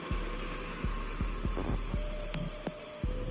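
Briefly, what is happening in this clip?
Diesel engines of mining machinery running steadily, with scattered knocks and clanks.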